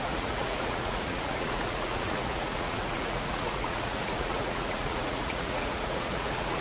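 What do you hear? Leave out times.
A steady, even rushing noise that never changes, with no rhythm, tones or separate events.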